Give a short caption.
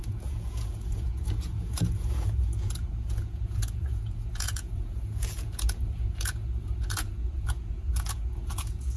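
Yellow-headed water monitor chewing and crunching quail eggs.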